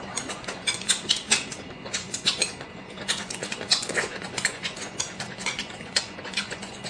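Eating at a table: chopsticks clicking against china plates and bowls in many small, irregular taps, mixed with chewing of food.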